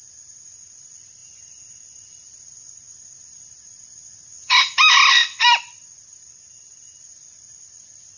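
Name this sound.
rooster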